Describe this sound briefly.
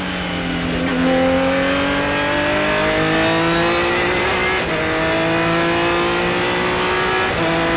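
Revolution A-1 prototype race car's engine from the cockpit, running hard at full throttle.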